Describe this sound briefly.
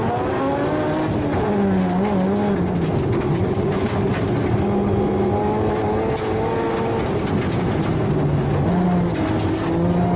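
Rally-prepared BMW M3 engine heard from inside the cabin, revving hard and dropping back again and again as the car is driven at speed through the gears and corners. Tyre and gravel noise runs underneath.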